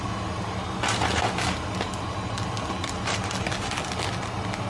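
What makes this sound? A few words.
boiling water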